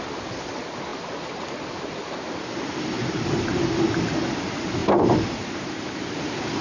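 Steady rushing noise with a single hard knock about five seconds in, the loudest sound, dying away quickly.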